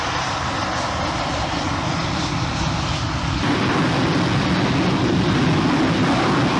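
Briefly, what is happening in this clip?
English Electric Lightning's twin Rolls-Royce Avon turbojets running at taxi power, a loud, steady jet whine and rush.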